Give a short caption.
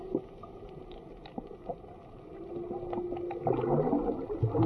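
Underwater recording.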